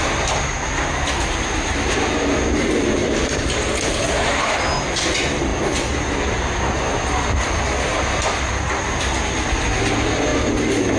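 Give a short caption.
A Carrera McLaren M20 slot car lapping a plastic slot-car track: its small electric motor whines and its tyres and guide rumble in the slot.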